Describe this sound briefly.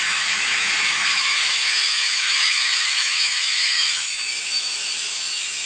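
Electric arc welding on steel.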